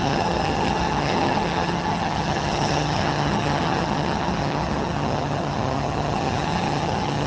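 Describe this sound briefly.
Steady drone of go-kart motors in an indoor karting hall, with a faint whine that slowly rises and falls in pitch.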